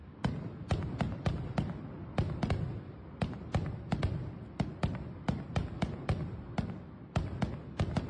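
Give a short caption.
Fireworks exploding.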